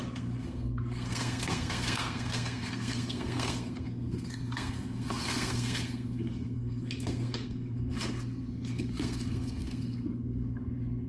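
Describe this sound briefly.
A tegu's claws scratching and clicking on a hardwood floor as it crawls, in irregular scrapes with a few sharper clicks.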